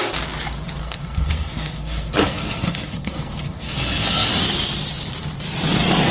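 Hand-sanding of a foam paddleboard blank for a moment, then a pencil scraping along the edge of a wooden block on the foam. There is one sharp knock about two seconds in, followed by more rubbing and scraping.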